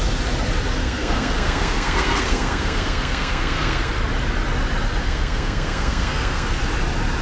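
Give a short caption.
Diesel engines of intercity coaches running and manoeuvring across a bus terminal yard, a steady low rumble with a faint engine hum rising at times.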